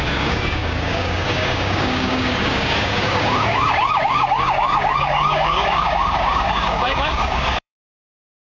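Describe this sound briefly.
Busy street noise with people talking and vehicle engines running.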